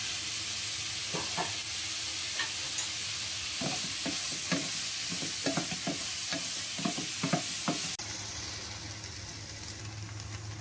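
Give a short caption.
Food sizzling as it fries in a pan, a steady hiss.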